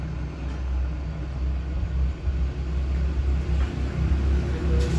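A steady low mechanical rumble with a hum, cutting off suddenly near the end.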